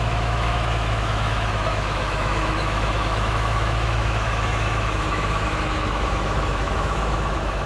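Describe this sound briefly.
Heavy construction machine's diesel engine running steadily under work.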